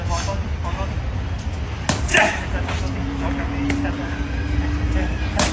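Boxing gloves striking red focus mitts in quick one-two combinations: two sharp slaps about a quarter second apart, about two seconds in, and another pair near the end.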